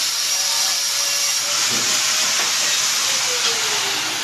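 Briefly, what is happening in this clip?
Pillar drill press running.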